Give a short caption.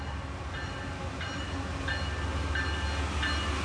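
Diesel locomotives leading a BNSF freight train approach and pass, their engine rumble and wheel noise growing steadily louder, while a bell rings over it in a steady rhythm.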